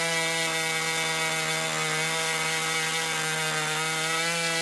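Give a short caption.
HP 61 two-stroke nitro glow engine running at full throttle, cleanly two-stroking after its high-speed needle has been leaned, its pitch rising slightly as the needle is turned in further.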